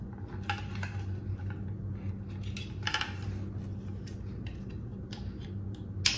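Small plastic clicks and light handling noises as a white plastic holder with a suction cup inside is turned over in the hands, with a few sharper clicks near the end. A steady low hum runs underneath.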